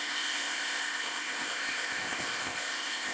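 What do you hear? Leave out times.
Electric hand mixer running steadily, its twin beaters whipping cream in a bowl.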